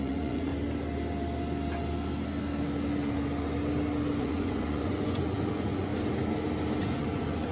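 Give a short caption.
Bobcat E55 mini excavator's diesel engine running steadily.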